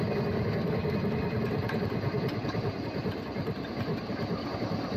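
Battery-powered ride-on miniature steam locomotive running along the track, making a steady, rapid rumbling clatter.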